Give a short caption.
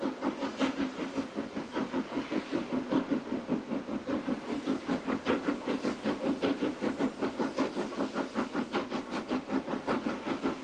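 Steam locomotive hauling coaches, its exhaust chuffing in a steady, rapid, even beat with hissing steam.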